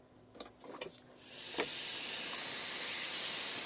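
Hot-air heat gun starting up about one and a half seconds in, then blowing a steady hiss with a thin high whine as it shrinks heat-shrink tubing over soldered wires. A few small handling clicks come before it.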